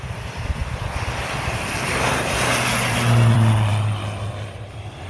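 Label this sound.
airplane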